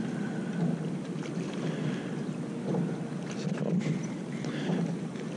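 Steady low background rush on an open fishing boat, light wind and water against the hull, with no motor tone heard. One short spoken word cuts in a little past the middle.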